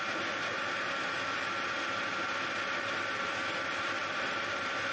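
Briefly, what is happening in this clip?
Metal lathe running with a large workpiece spinning in its chuck: a steady mechanical din with a steady whine.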